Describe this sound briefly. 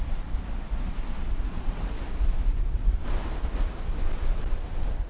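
Storm surf crashing and washing up a shingle beach, with strong wind buffeting the microphone as a constant low rumble.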